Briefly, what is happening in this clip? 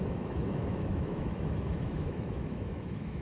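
Wind buffeting the camera microphone outdoors on open water, a steady low rumble.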